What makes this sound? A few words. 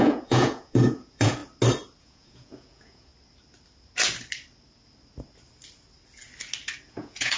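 egg cracking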